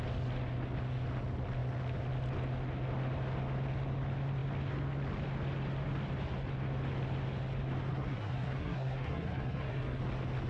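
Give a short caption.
Motorcycle engine running at a steady cruising speed, a constant low drone, mixed with wind rushing over the microphone.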